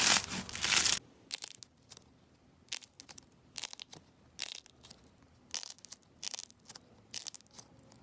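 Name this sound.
slime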